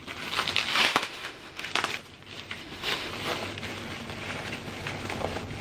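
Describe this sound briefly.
Plastic bubble wrap crinkling and rustling in irregular bursts as it is cut with scissors and pulled off a small glass tumbler.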